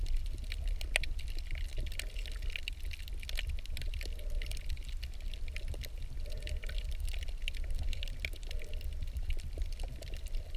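Underwater sound picked up by a GoPro in its housing while submerged: a steady low rumble with a dense, irregular crackle of sharp little clicks, the kind of crackle heard on a coral reef.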